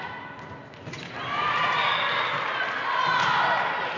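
Girls' voices calling out and cheering in a gym during a volleyball rally, several at once. A volleyball is struck with a thump a little after a second in, and again near the end.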